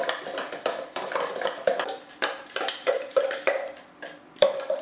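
A spoon stirring icing sugar and milk in a plastic measuring jug, clicking against the sides in quick, repeated strokes, with one sharper knock near the end.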